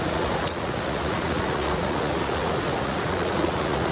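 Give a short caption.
Small waterfall pouring into a rocky mountain stream: a steady rush of falling water.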